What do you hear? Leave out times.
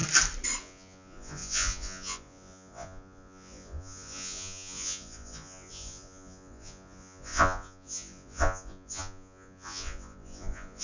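Kitchen knife cutting on a wooden cutting board.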